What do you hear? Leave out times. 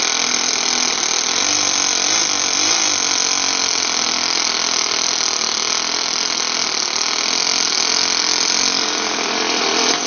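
Toyan FS-S100 single-cylinder overhead-cam four-stroke model engine being started with its starter: three short cranking bursts with brief pauses.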